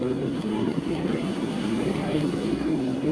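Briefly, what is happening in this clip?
Motorcycle riding downhill at speed: a steady rush of wind on the microphone over the engine and road noise.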